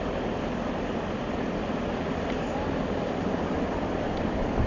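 Wind buffeting the microphone: a steady low rumble with hiss over it.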